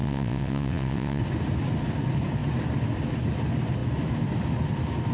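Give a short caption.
Eurobahn regional train running at speed, heard from inside the passenger cabin: a steady, even running noise of the wheels on the rails and the train, with a faint steady tone above it.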